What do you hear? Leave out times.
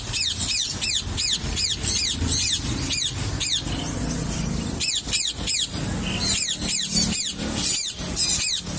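Parrots squealing: runs of quick, high-pitched, falling squeals, coming in bursts several times.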